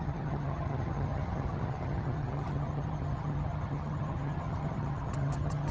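Steady low rumble and hiss of outdoor background noise, with a quick run of about five sharp clicks near the end.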